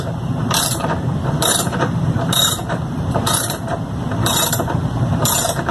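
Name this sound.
ratchet wrench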